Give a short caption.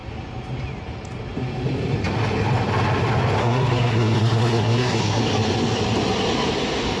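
Hiroden 700-series streetcar, car 712, running past close by on its rails.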